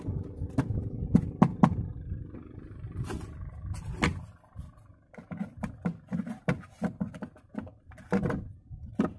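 A low rumble that fades out about four and a half seconds in, with scattered sharp clicks and knocks of a hand handling a plastic model boat's hull.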